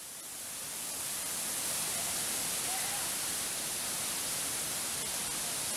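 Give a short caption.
Steady rush of heavy whitewater pouring through a river waterfall.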